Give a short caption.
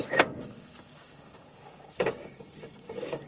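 Hand-tool work on metal car parts: irregular clinks, knocks and rattles of tools and metal pieces.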